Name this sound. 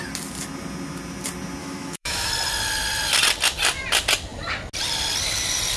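drill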